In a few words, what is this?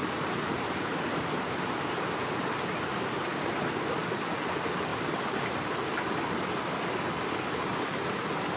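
flowing water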